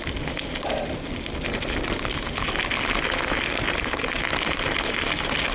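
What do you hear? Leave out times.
Bicycle tyres rolling over a gravel track.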